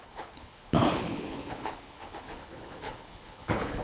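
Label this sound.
paintbrush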